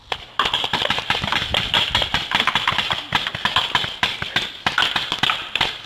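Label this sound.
paintball gun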